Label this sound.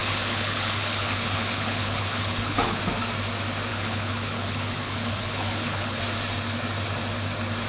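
frying food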